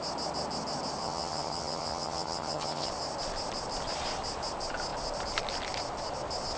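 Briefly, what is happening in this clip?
Insect chorus trilling steadily in a fast, even pulse over a soft outdoor hiss.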